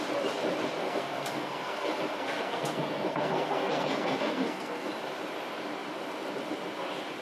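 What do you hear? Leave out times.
Running noise heard inside a South West Trains electric train carriage in motion: a steady rumble of wheels on the track with scattered clicks as they pass over rail joints, swelling louder several times.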